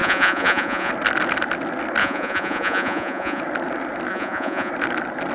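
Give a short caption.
Riding noise from a road bike in a pack of cyclists: a steady rush of wind on the microphone with tyre hum on the asphalt, and a few sharp knocks from bumps in the road.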